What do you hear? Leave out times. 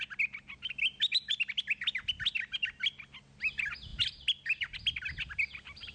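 Stripe-throated bulbuls chattering in rapid runs of short chirps, almost without a break: a caged decoy calling in a wild territorial bird.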